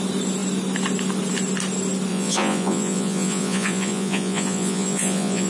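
Small plastic clicks and taps as a screwdriver works at a screw in the wheel of a plastic toy truck and the parts are handled. The loudest clicks come about two and a half seconds in and again near five seconds, over a steady low hum.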